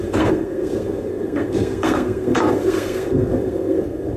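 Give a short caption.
Long thin wooden rolling pin knocking and rolling against the worktop while a sheet of dough is rolled out, with rubbing and sliding of dough and hands across the stone counter.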